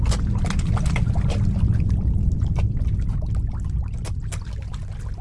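Water sloshing and splashing against a small boat's hull in short irregular splashes over a steady low rumble, fading over the last second or two.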